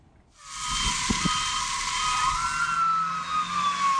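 An emergency vehicle's siren wailing, its pitch rising slowly and then starting to fall, over a loud steady hiss with a few low knocks. It begins about half a second in, after a brief silence.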